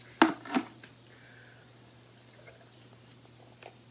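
Two short, loud mouth sounds in quick succession, sips or gulps of a fizzy drink from a glass, under a second in, then quiet with a faint steady electrical hum.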